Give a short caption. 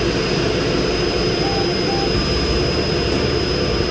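MiG-15UTI jet trainer in flight, heard from a camera mounted on its tail: a steady, unbroken rush of jet engine and airflow noise with a thin, high, constant whine above it.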